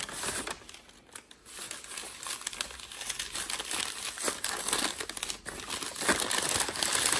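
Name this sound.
tissue paper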